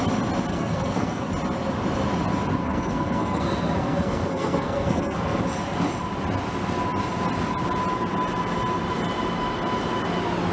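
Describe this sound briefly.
MBTA Green Line light-rail train running into an underground station, a loud steady rumble of wheels on rail with a sustained high squeal through most of it.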